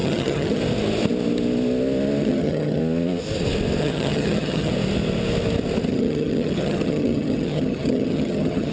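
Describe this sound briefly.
Dirt bike engine running under the rider, revving up and falling back again and again as it is throttled and shifted along a rough trail.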